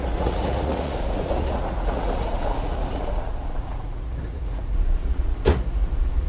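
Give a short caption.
Small hatchback car driving slowly away across a gravel pad and coming to a stop.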